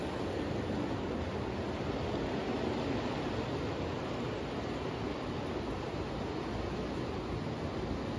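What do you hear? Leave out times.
Lionel O-gauge steam locomotive and passenger cars rolling on three-rail tubular track.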